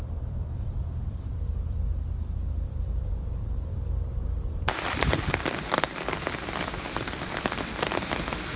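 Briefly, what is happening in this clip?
A low steady rumble.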